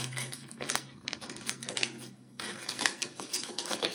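Clear plastic baggie crinkling in irregular crackles, with a short lull about halfway, as small die-cut paper letters are picked out of it by hand.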